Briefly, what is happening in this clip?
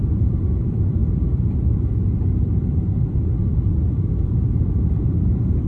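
Steady cabin roar of a jet airliner on final approach, engine and airflow noise heard from a window seat over the wing, with a faint steady whine above the low rumble.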